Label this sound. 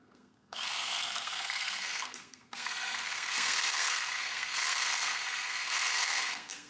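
film camera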